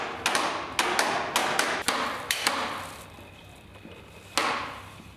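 Sharp knocks in quick succession, about three a second, each with a short ringing tail. They stop about two and a half seconds in, and one more knock comes near the end.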